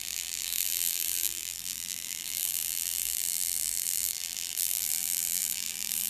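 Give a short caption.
Steady rasping and scraping of a hand tool worked against metal, as in filing or sawing a small cast gold jewellery piece.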